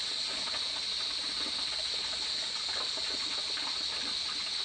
華龍巷, 魚池鄉, Nantou County - Upstream streams
Cicadas cry, Bird sounds, Small streams
Zoom H2n MS+XY